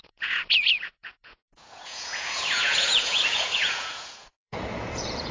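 Birds chirping in quick, high, sweeping calls, then a louder swell of many overlapping calls that fades out. About four and a half seconds in it cuts to steady outdoor background noise with a few faint chirps.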